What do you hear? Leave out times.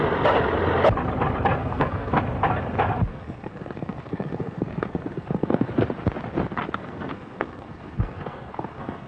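An early open motor car's engine rattling along, heard on a worn early-1930s sound-film track with heavy crackle and hiss.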